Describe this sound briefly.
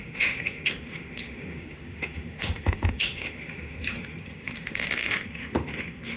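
A person chewing crunchy hard-shell tacos.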